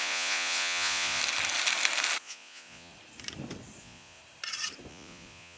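Camping gas stove burner hissing steadily, cutting off suddenly about two seconds in. After it, only faint low gusts and a few light clicks.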